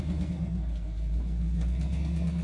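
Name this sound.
SUV engine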